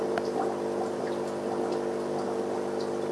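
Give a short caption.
Steady hum of an aquarium pump, with water trickling and small drips over it.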